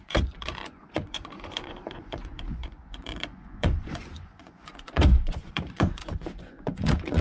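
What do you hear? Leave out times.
Plastic trim tool and ProClip dash mount working against plastic dash trim as the mount is pried and clipped in: a rapid run of small plastic clicks and taps.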